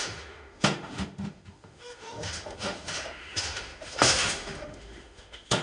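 A buck goat knocking a loose wooden 2x4 around as a toy: a few hard wooden knocks and bangs, the loudest about four seconds in.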